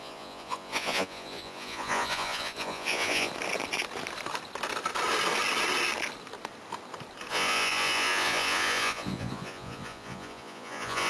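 Rustling and handling noise: hissy bursts of rustle that start and stop abruptly, with a few clicks, as a hand-held camera is moved close to bankside grass and reeds.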